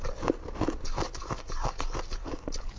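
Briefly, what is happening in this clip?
Frost ice being bitten and chewed close to the microphone: a dense, continuous run of crisp crunches, with a few bites louder than the rest.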